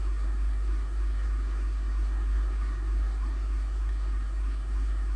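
Steady electrical mains hum on the recording, low and unchanging, with fainter steady tones above it.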